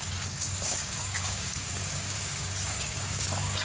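Monkeys moving over dry ground, making scattered clicks and rustles, with a couple of short squeaks about a second in and near the end, over a steady low hum.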